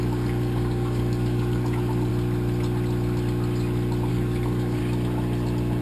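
Steady low hum of an aquarium pump motor, heard underwater, with faint scattered ticks over it.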